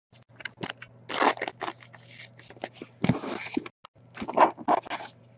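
Trading cards and their packaging being handled: a string of short crinkles and rustles of plastic and pack wrapper, the loudest about a second and a half, three and four and a half seconds in, over a faint steady hum.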